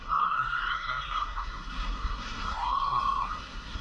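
Riders on a towed inflatable banana boat shrieking in long, high held cries, two of them about two seconds apart, over steady wind buffeting and rushing water from the wake.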